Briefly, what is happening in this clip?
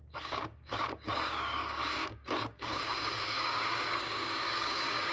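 Cordless drill turning a hole saw through the top of a plastic 55-gallon barrel. It starts in a few short bursts that spin up and down.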